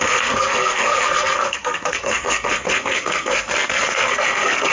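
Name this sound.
whisk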